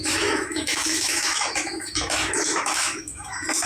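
A metal spoon scraping at a pastry cake on a plate while a plastic chip packet crinkles under a hand, in a string of irregular rustling bursts.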